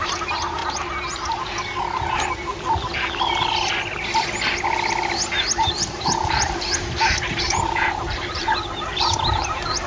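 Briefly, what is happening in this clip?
Dense outdoor chorus of wild animal calls.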